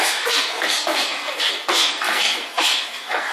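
Boxing sparring in a small room: irregular soft knocks of gloves landing and feet scuffing and shuffling on the ring canvas.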